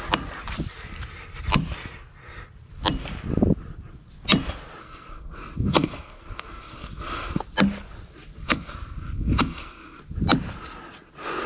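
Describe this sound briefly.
A 12-ton hydraulic bottle jack pumped by hand under a tree trunk, lifting it to tip the tree over.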